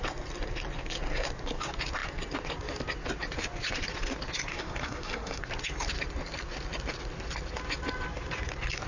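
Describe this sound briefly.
Close-up eating sounds: crunchy bites into fried chicken and chewing, with many short crackles and mouth clicks throughout.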